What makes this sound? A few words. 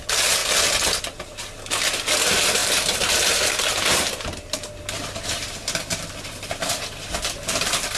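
plastic bag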